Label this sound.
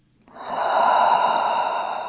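sigh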